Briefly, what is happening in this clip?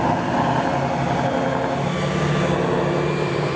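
Tatra 813 AM50 bridgelayer's air-cooled V12 diesel engine running steadily as the eight-wheeled truck drives.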